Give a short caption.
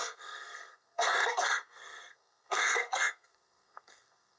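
A coughing fit from someone who is ill.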